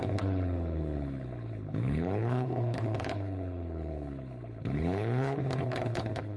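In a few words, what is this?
car exhaust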